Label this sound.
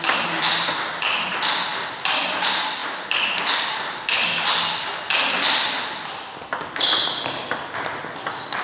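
table tennis ball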